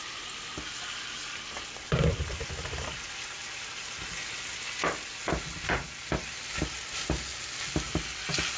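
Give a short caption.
Shrimp, rice and mixed vegetables sizzling in a frying pan while being stirred and turned with a wooden spoon. There is a steady sizzle.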